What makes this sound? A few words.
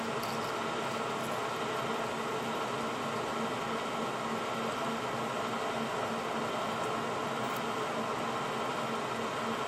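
lathe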